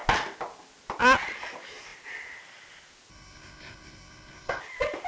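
Short non-speech voice sounds: a quick sharp breath or sniff near the start, then a brief vocal exclamation that slides in pitch about half a second in, and a few short sounds near the end.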